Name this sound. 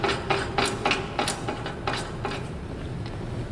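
metal fastening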